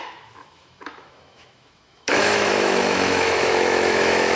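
Two light handling clicks, then the compressed-air supply for a pneumatic landing-gear cylinder's leak test comes on suddenly about two seconds in: a loud, steady buzzing rush that holds for nearly three seconds.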